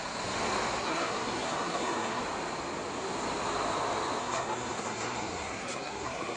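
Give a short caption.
City street traffic noise: a steady wash of passing road vehicles.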